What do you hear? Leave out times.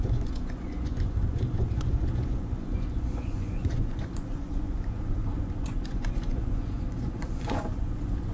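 Computer keyboard keys and mouse buttons clicking irregularly, a few scattered presses at a time, over a steady low hum.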